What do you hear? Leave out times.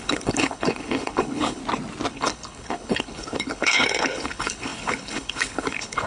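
Close-miked chewing and smacking of mouthfuls of jjajang rice and side dishes, with quick clicks of a wooden spoon and chopsticks against the plate.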